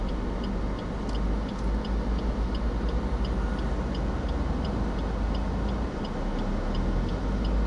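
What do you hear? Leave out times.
Car waiting at a junction, its engine and cabin giving a steady low rumble.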